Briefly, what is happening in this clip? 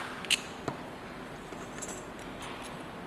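Small metal clicks and clinks as a double-edge safety razor is unscrewed and taken apart by hand, its chrome head parts tapping together and against the table.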